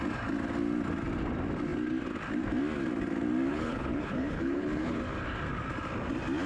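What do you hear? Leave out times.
Enduro dirt bike engine under way on a trail.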